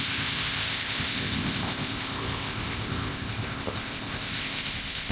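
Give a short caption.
Bison NY strip steaks searing in butter on a hot cast-iron Weber Gourmet System sear plate: a steady, loud sizzle.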